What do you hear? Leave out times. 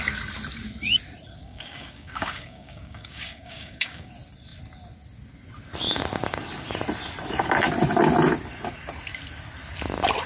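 Scattered light knocks, clicks and splashes from a bamboo fish trap being handled and hands working in shallow weedy water.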